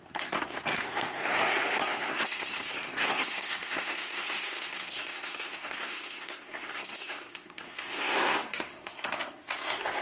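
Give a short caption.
Dry dog kibble rattling into a bowl and a Scottish terrier eating it, with many sharp clicks and rattles of kibble against the bowl.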